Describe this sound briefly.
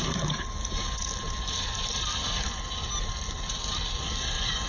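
WPL B36 6x6 RC truck crawling over dry leaves and twigs: the leaves crackle and crunch under its tyres, with a thin steady whine from its electric motor and gearbox. A low wind rumble on the microphone runs underneath.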